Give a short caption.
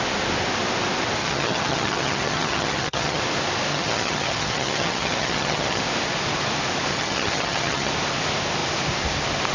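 Heavy rain falling in a steady, even hiss during a rainstorm.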